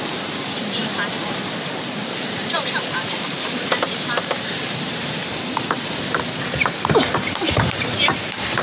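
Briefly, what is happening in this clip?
Table tennis rally.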